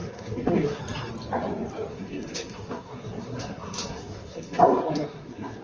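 Background murmur of voices in a busy hall, with a few sharp clicks and a louder burst of sound near the end.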